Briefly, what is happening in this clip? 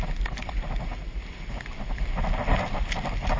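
Tyres of an Azub recumbent trike rolling slowly through snow and slush, with an irregular crunching swish over a steady low rumble.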